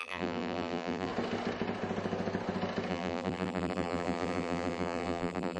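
A 450 four-stroke dirt bike engine catches just after the start and then idles steadily with a fast, even beat. It is running on a freshly fitted spark plug and sounds way better.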